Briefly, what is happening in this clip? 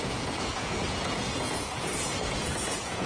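Freight train hauled by an EF210 'Momotaro' electric locomotive, a long rake of container wagons passing close by. A loud steady rumble with a rapid clickety-clack of wheels over the rail joints.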